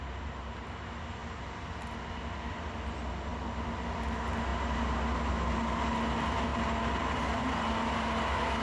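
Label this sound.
freight train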